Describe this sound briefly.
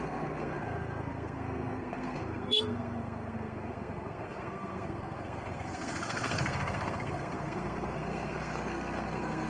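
Motor scooter running steadily on the move.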